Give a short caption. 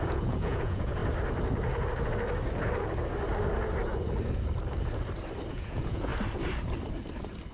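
Wind buffeting the handlebar camera's microphone, together with knobby tyres rolling and skidding over a dirt trail and the rattle of a full-suspension mountain bike descending.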